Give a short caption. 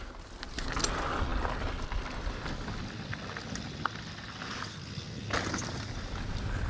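Mountain bike riding fast down a dirt forest trail: the tyres running over the dirt and the chain and frame rattling over bumps, with wind buffeting the chest-mounted action camera's microphone.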